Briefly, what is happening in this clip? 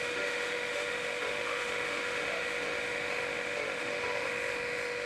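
Portable electric pressure washer running, its motor and pump giving a steady, even whine.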